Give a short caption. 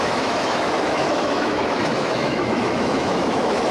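CSX intermodal freight train of double-stacked containers and trailers rolling past close by: a steady, loud rush of steel wheels on rail with the clatter of wheels over rail joints.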